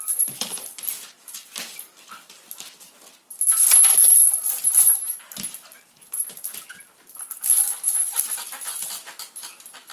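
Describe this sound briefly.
A dog making sounds in irregular bursts as it jumps at and hangs from a hanging rope toy.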